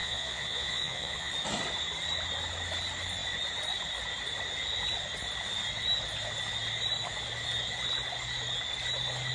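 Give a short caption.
Night chorus of frogs and insects: a steady high-pitched drone at two pitches holds throughout.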